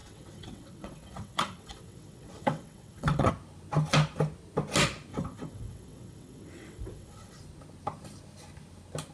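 Light wooden clicks and knocks as the parts of a wooden kumiko shoji lamp (frame, lattice panels and bulb base) are handled and fitted together in a dry fit. The clicks come irregularly, bunched together in the middle with the sharpest about four and a half seconds in, and a few scattered ones near the end.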